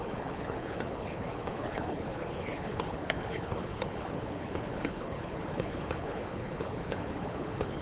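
Steady wind rushing over the microphone in an open field, with a faint steady high whine and scattered faint clicks roughly once a second; a sharper click comes near the end, followed by a brief dip in the noise.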